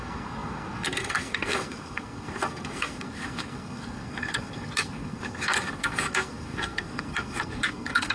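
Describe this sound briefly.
Captain Stag aluminium roll table being set up by hand.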